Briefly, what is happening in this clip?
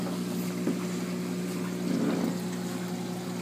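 Saltwater aquarium equipment running: water trickling and pouring over a steady low electric hum.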